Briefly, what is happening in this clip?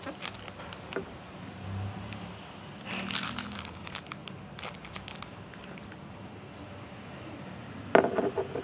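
Clear plastic bag crinkling and crackling as a Canon LP-E17 camera battery is unwrapped by hand.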